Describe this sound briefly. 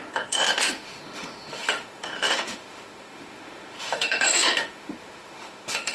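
Intermittent metallic clinks and rattles of steel head bolts and a hand wrench being set into an LQ9 V8's cylinder head, in about six short bursts.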